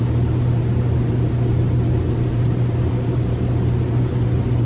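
Steady low hum with a faint even hiss, with no change or distinct events: indoor room tone.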